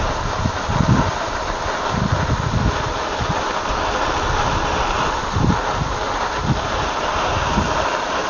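Borde self-pressurised petrol stove burning near full flow with a steady rushing hiss, heating a mess tin of water close to the boil. Several short low thumps of wind on the microphone break in through it.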